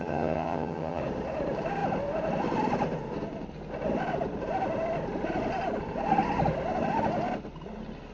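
Electric motor and gearbox of an Axial SCX10 RC scale crawler whining as it crawls over rocks, the pitch rising and falling with the throttle, then stopping about three-quarters of the way through.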